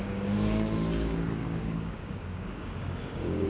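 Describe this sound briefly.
Road traffic on a city street: motor vehicles passing close by, their engine note rising and falling as each goes past.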